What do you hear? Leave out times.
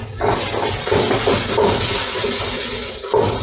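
Wooden spoon stirring diced vegetables in a stainless steel pot, knocking sharply against the pot's side a few times.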